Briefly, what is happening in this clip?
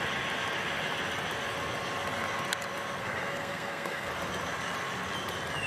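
Model train rolling past on its track.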